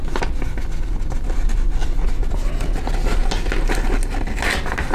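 A folded sheet of printer paper being unfolded and handled: crisp paper rustling and crackling, with a louder crinkle about four and a half seconds in.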